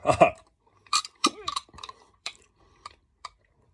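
A brief throat sound, then a metal spoon clinking and scraping against a glass jar of chilli pickle: a string of sharp clicks as it scoops another spoonful.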